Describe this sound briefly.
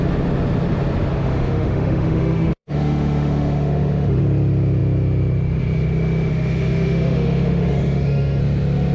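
Suzuki SV650X's 645 cc V-twin engine through a Scorpion Red Power exhaust, running at steady cruising revs while riding.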